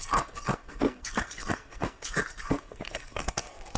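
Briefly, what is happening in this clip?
Hard clear ice cubes being bitten and crunched close to a lapel microphone: a steady stream of sharp cracks and crunches.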